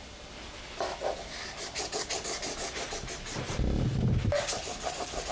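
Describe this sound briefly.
A toddler scribbling on paper with a colouring pencil and a marker on a wooden tabletop: spurts of quick, scratchy strokes with pauses between them.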